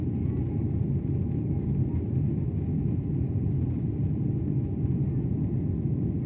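Jet airliner cabin noise: the steady, even rumble of engines and airflow heard from a window seat inside the passenger cabin during flight.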